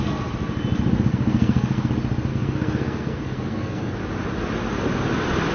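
Small motor scooter engine running slowly, a fast steady putter that grows louder about one and a half seconds in, over a steady hiss.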